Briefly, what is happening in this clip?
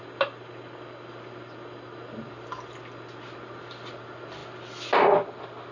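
Vinegar poured from a bottle into stock in a cast iron skillet.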